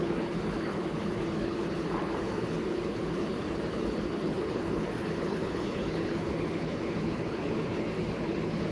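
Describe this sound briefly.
New York City subway train running through an underground station.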